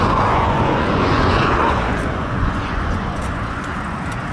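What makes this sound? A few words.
e-bike motor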